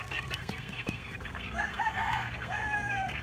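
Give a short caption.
A flock of young gamefowl chickens feeding, making a dense, continuous chatter of short high peeps and clucks from many birds at once.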